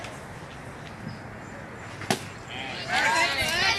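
A single sharp pop about two seconds in: a pitched baseball smacking into the catcher's mitt. Voices call out right after it.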